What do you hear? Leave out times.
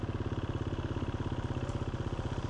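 Motorcycle engine running steadily while under way.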